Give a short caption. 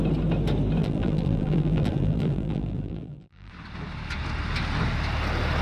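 John Deere tractor's diesel engine running steadily while pulling a small square hay baler.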